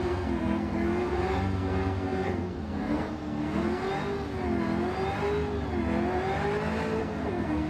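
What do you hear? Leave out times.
Chevrolet C10 pickups doing burnouts.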